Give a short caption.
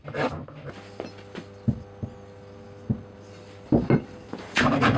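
Hand rasp working a wooden axe handle clamped in a vise, shaping it to fit the axe head's eye. The back-and-forth scraping strokes come in long runs with short pauses, and the strokes are quicker and evenly spaced in the later run.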